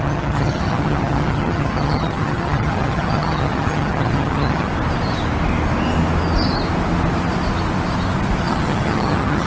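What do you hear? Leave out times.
Light rain falling steadily, with low rumbling underneath and occasional short bird chirps.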